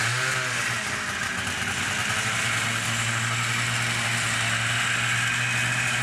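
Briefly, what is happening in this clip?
Rotax 377cc twin-cylinder two-stroke snowmobile engine idling, with about five quick throttle blips that rev it up and let it drop back.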